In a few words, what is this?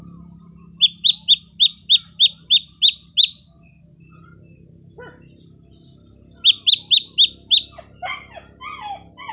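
chick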